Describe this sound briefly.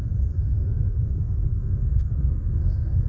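Low, steady rumble of a car driving over a snow-packed road, heard from inside the cabin, with a few faint ticks.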